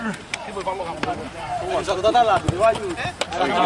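Several men's voices talking over one another, with a few sharp hand slaps from players high-fiving each other in a line.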